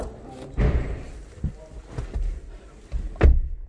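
Rustling and handling noise as someone climbs into a car through its open door, with a click just after the start and a single sharp knock about three and a half seconds in.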